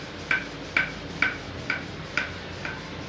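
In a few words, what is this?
rolling pin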